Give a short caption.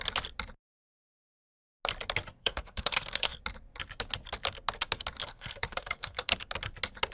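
Computer keyboard typing: quick runs of keystroke clicks.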